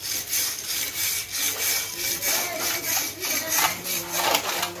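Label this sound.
metal scraping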